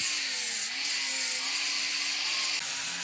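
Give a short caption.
Angle grinder with an abrasive disc sanding the edge of a solid wood slab tabletop: a steady motor whine over a hiss of abrasion on wood. The whine's pitch sags and recovers several times as the disc is pressed into the wood.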